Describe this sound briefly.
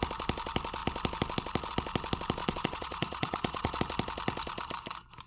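M17B miniature single-cylinder four-stroke model engine running fast with rapid, even firing pops.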